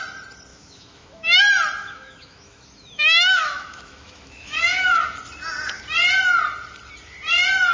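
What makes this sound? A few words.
bird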